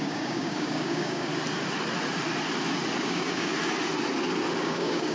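A steady low rumble of background noise with a fainter hiss above it, unchanging throughout.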